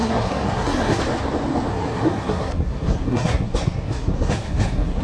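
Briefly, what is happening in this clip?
Rajdhani Express passenger coach running at speed, heard through an open coach door: the steady rumble of the wheels with a rapid clickety-clack of the wheels over the rails.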